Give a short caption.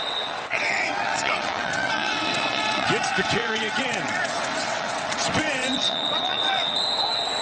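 Field sound of a college football game.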